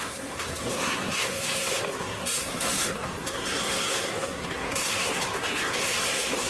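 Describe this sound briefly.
Tomra T-63 reverse vending machine running with a steady motor hum, under irregular crackling and clattering as plastic bottles are taken in and handled.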